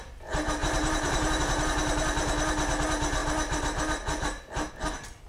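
Electric starter cranking an old Johnson 90 hp two-stroke outboard: a steady starter whine over fast, even compression pulses for about four seconds, then a brief second crank. The engine turns over without catching.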